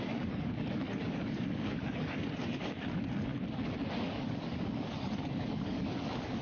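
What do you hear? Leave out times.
Wind buffeting a ride-mounted camera's microphone, with a constant rough rumble and rattle from riding fast over loose rocks and gravel.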